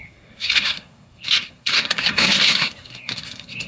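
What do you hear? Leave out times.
Small pieces of gem ore clattering and rattling against a wire-mesh sifting screen in a metal tub as a hand stirs through them, in several bursts.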